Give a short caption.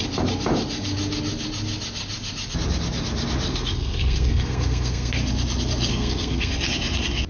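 Hand wire brush scrubbing a wet, rusty steel lock plate with quick back-and-forth strokes, metal bristles rasping on corroded metal.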